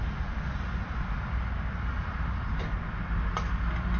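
Steady low vehicle rumble, with two light clicks of a metal fork against a pan near the end.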